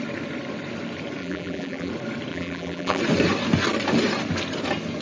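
Onion, tomato and chilli water boiling hard in a large aluminium pot, bubbling steadily. About two and a half seconds in, a long metal ladle starts stirring through it and scraping the pot, louder and rougher.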